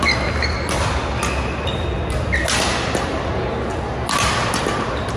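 Badminton rally in a sports hall: several sharp racket hits on the shuttlecock, one to two seconds apart, with short high squeaks of shoes on the wooden court.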